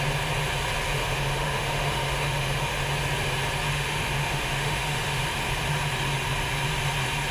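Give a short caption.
Steady cockpit noise of a fighter jet in flight, heard inside the cockpit: a constant rumble and rush of engine and airflow with several steady whining tones on top, unchanging throughout.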